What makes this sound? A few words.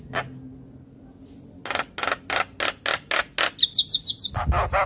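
myna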